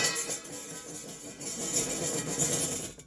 Sound effects > Objects / House appliances
METLImpt-Samsung Galaxy Smartphone, CU Pot, Drop, Spin Nicholas Judy TDC
Metal pot drops and spins.
drop, metal, Phone-recording, pot, spin